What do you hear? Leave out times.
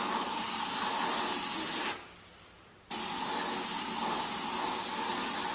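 Compressed-air paint spray gun (gravity-feed cup on top) hissing steadily while spraying base coat.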